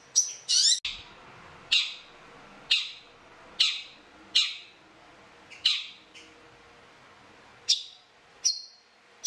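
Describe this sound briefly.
Long-tailed shrike (cendet) calling loudly in quick runs of short, sharp, high chirps with brief pauses between runs.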